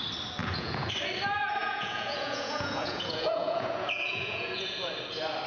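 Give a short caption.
Game sound of a basketball game on a hardwood gym floor: the ball bouncing, with players' voices calling out indistinctly.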